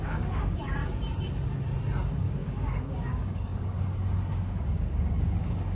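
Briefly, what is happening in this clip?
Epson L805 inkjet printer printing, its print-head carriage and paper-feed motors running in a steady low mechanical drone, with faint voices in the background.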